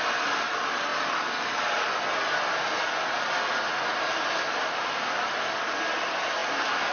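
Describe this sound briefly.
Nilfisk GM80 canister vacuum cleaner running steadily with a floor nozzle working a hard floor, a thin steady whistle over the motor noise.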